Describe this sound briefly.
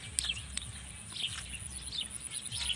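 Small birds chirping and twittering continuously in the open field, with a faint steady high whine and an irregular low rumble beneath.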